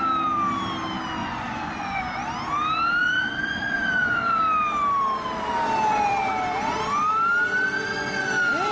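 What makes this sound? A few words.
siren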